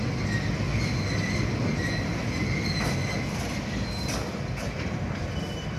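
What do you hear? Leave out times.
Toyama Chihō Railway Deki 12021-class electric locomotive rolling slowly, its wheels squealing in high steady tones over a low rumble of wheels on rail.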